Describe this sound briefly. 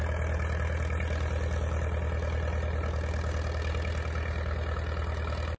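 International Harvester TD-6 crawler's diesel engine running steadily as it pushes a vee snow plow.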